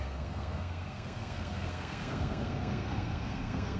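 A motor vehicle's engine running close by with road noise, growing a little louder about halfway through as it passes.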